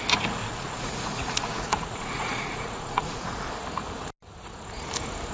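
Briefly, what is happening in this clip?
Insects chirring in a grassy field, with a few faint clicks from hands working at a model-plane engine that will not start.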